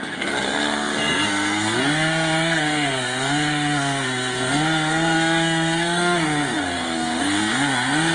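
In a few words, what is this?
chainsaw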